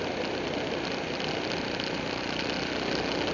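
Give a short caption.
Buell 1125R's V-twin motorcycle cruising at steady speed on a paved road.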